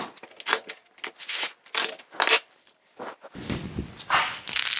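Knife cutting through the crisp baked crust of a pepperoni pizza: a run of short crackles and crunches, the loudest about two and a half seconds in. Near the end comes a denser crunching as the crust is bitten into.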